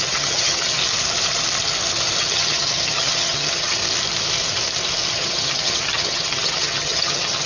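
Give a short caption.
Chicken pieces deep-frying in a pot of hot oil.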